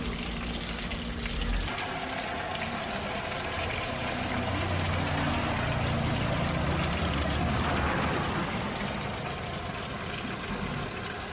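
Catla fish slices deep-frying in a large pan of hot oil, a steady sizzle.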